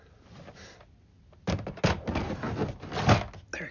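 A plastic parts organizer case full of LEGO pieces being forced back into its slot in a shelving rack: a quiet start, then about two seconds of plastic knocks and thunks, the loudest near the end.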